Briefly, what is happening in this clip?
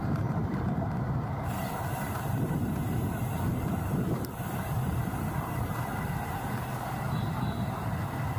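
Steady city road traffic heard from a moving bike: motor vehicle engines and tyre noise running continuously.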